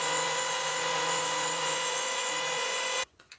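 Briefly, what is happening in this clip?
Dremel rotary tool with a small abrasive cut-off wheel, running at a steady high whine while it grinds through a strip of brass.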